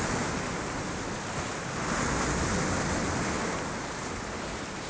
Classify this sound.
Soundscapes > Nature